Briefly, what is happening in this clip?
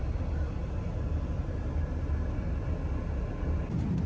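Steady low rumble of cabin noise inside an Airbus A380 airliner.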